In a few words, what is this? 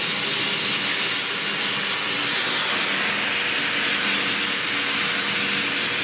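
air compressor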